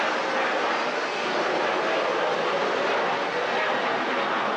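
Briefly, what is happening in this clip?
Boeing 737-800 airliner's CFM56 turbofan engines at takeoff/climb thrust: a loud, steady jet roar as the plane climbs out overhead.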